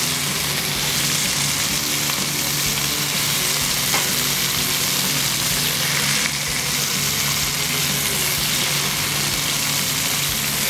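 Chicken breast fillets frying in hot oil in a sauté pan: a steady sizzle.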